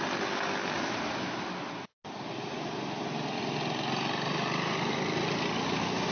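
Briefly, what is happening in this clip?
Busy road traffic on a wet street: cars, vans and buses passing with a steady hiss of tyres on wet tarmac and engine noise.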